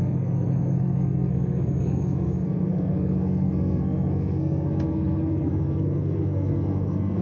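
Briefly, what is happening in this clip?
Diesel limited express train running, heard from inside the passenger car: a steady low engine drone over the rumble of the wheels on the track, with faint tones slowly rising in pitch.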